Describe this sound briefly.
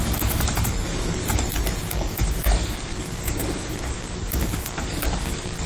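Typing on a computer keyboard: irregular keystrokes, with a few louder key presses standing out.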